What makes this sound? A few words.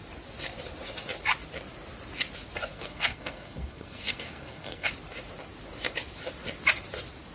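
crochet hook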